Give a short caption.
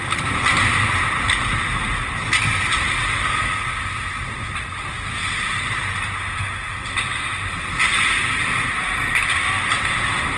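Ice hockey play: skates scraping and gliding on the ice, with sharp clacks of sticks and puck now and then.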